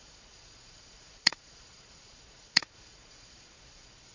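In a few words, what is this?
computer mouse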